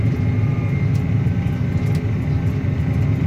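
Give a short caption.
Claas Axion 850 tractor's six-cylinder diesel running steadily under ploughing load, a deep even drone with a thin high whine held over it.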